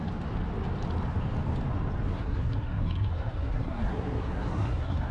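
Steady low rumble of wind buffeting the microphone on a moving bicycle, mixed with city street and traffic noise.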